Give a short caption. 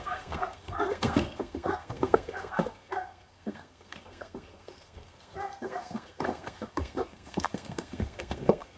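A litter of four-week-old puppies chewing and tearing at raw meat on the bone, with sharp clicks of teeth on bone and short, repeated puppy growls and whines.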